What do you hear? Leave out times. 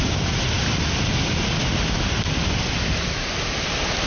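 Continuous rush of surf and steam where molten lava pours into the sea at a Kīlauea lava ocean entry, with wind rumbling on the microphone.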